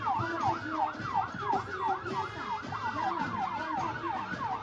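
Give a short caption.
Police car siren on the yelp setting.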